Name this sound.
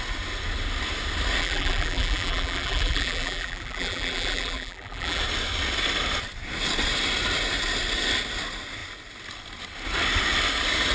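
snowboard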